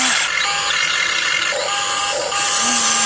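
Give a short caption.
Electric motors and gearboxes of a Huina RC excavator whining as the boom, arm and bucket move in turns, each move starting and stopping with a step in pitch, over a constant gear grind.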